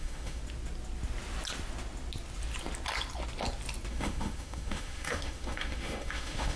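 A person chewing soft king crab leg meat dipped in Alfredo sauce, with many small irregular mouth clicks.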